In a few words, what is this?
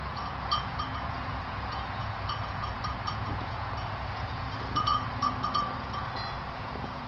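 bell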